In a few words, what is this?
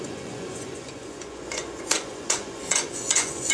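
hammer and anvil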